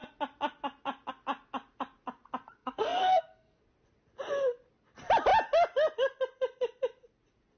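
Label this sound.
laughter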